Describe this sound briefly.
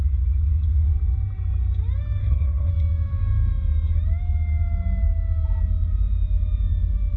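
Fire rescue truck driving out on an emergency call, its engine and the wind on the outside camera making a heavy low rumble.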